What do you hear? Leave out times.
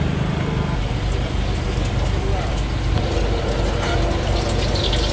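Gas wok burner running with a steady rumble under a steel wok.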